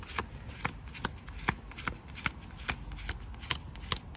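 Playing cards being dealt by hand, each card giving a short crisp snap as it is pulled off the pack, about two or three times a second.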